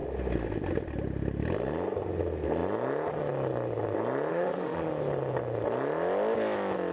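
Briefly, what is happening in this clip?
Mitsubishi Lancer Evolution X's turbocharged 2.0-litre four-cylinder revved while stationary through an ETS quiet aftermarket exhaust.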